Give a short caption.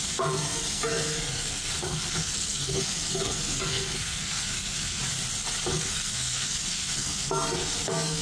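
Sliced ginger, lemongrass, galangal, shallots, garlic and green chillies sizzling steadily in hot oil in a wok, sautéed until fragrant.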